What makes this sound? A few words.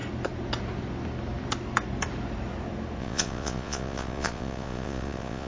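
clicks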